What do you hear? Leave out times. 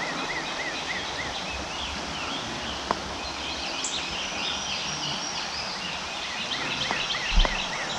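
Songbirds calling and trilling in woodland over a faint, steady background hiss.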